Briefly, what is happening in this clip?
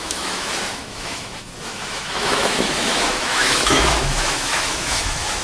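A few soft clicks and knocks over a low steady hiss in a small room.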